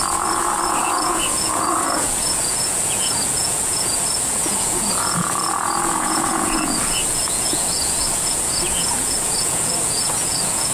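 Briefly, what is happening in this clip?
About five short, hoarse animal calls in the first two-thirds, from the lions and the African buffalo they are attacking, over a steady high insect drone and fast, even cricket chirping.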